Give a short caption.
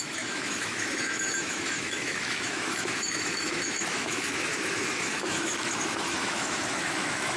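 Small woodland stream swollen by heavy rain, water rushing and splashing steadily and growing louder.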